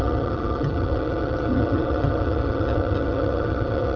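Steady electrical hum with several unchanging tones, with a short click about a second in and another near the end as a computer mouse button is clicked.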